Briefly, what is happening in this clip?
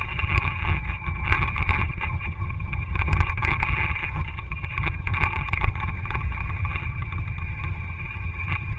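ATV engine running steadily while the quad rides along a dirt trail, a continuous drone with a strong low rumble.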